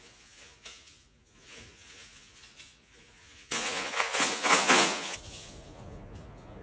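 Paper flower wrapping crackling and rustling for about a second and a half as a bouquet is unwrapped, after a few faint light knocks from handling.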